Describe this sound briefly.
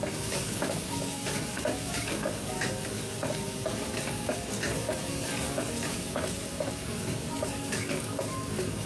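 Minced ginger and garlic sizzling in hot oil in a stainless steel wok, with a metal spoon scraping and clicking against the pan as they are stirred. The aromatics are being sautéed toward light brown.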